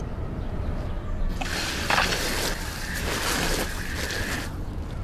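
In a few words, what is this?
tap water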